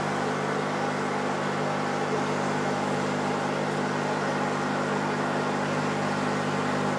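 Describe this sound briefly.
Steady electric hum of running aquarium equipment.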